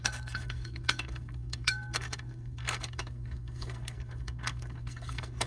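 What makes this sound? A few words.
fork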